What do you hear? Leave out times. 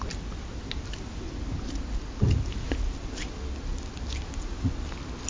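Close-miked slippery hands rubbing and pressing together, making irregular sticky clicks and soft squelches.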